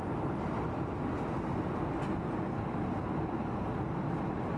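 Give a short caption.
Steady cabin noise of a jet airliner in cruise flight, the deep, even rush of engines and airflow heard from a passenger seat.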